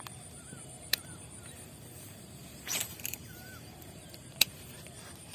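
Fishing rod and reel being cast: a sharp click about half a second in, a short swish of the cast about two and a half seconds in, and another sharp click near the end. Faint chirping calls sound in the background.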